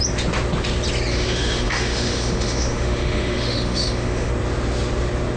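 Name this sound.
finch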